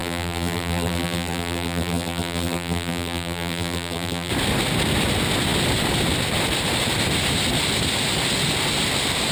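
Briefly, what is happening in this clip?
Race car at speed on a circuit: a loud, steady rush of wind over the outside-mounted camera's microphone, with the car's engine drone underneath.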